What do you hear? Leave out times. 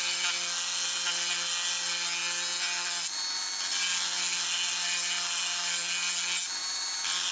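Small handheld rotary tool running steadily with a high whine while its bit grinds into the edge of a small wooden piece in repeated passes.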